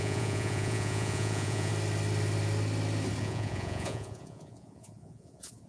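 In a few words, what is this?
engine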